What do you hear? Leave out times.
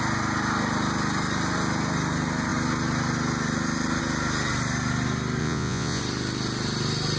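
Kohler Command 15 single-cylinder engine of a Ford New Holland LS35 garden tractor running steadily as the tractor drives across grass, fed by a converted impulse-type fuel pump.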